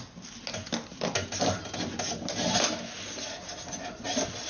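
Steel mainspring of a Victor phonograph motor scraping and clicking against the metal spring barrel as its end is worked in and hooked onto the rivet inside. The sharp clicks and scrapes are irregular, with the loudest click about two and a half seconds in.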